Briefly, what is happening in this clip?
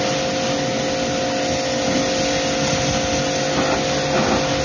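AC service jet pump running with a steady motor hum while its spray gun hisses a high-pressure water jet onto an air conditioner's indoor unit.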